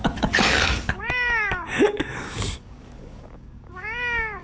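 Domestic cat meowing twice, two drawn-out meows about three seconds apart, each rising then falling in pitch; heard as a hungry cat asking for something.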